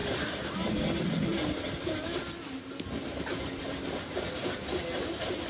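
Coloured pencil scratching faintly across heavy mixed media paper as it shades, with a radio playing faintly in the background.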